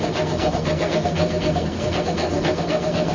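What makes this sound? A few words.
3D printer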